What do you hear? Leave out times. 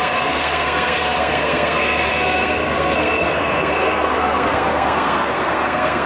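EMD GT26MC diesel-electric locomotive with a 16-cylinder two-stroke engine, approaching and passing below.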